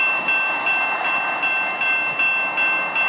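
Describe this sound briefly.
Freight cars of a long train rolling past close by: a steady rumble of wheels on rail, with a regular clickety-clack of wheels over rail joints.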